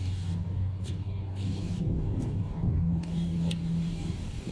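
Inside a car's cabin while driving in rain at about 60 km/h: a steady low drone of engine and tyres on wet road, with a steady hum joining for about a second midway. Rain is hitting the windshield.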